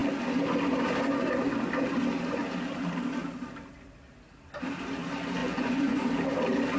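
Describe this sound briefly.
Metal toilet flushing, a loud rush of water swirling through the bowl.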